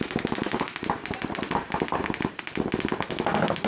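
Paintball markers firing in rapid streams, many sharp pops a second, with short breaks between strings.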